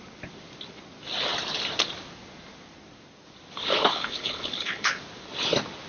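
Rustling and crackling of clothing and gear as seated people shift and handle a chest harness, in two stretches: briefly about a second in, then longer from about four seconds in.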